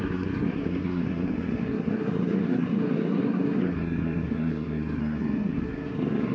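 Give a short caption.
2009 Yamaha R1 crossplane inline-four with Akrapovic slip-on exhausts, running steadily in traffic, its pitch stepping up and down several times as the throttle changes, over road and wind noise.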